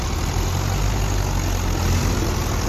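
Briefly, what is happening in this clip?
Two Mahindra 475 four-cylinder diesel tractor engines running hard under load as they pull against each other in a tug-of-war.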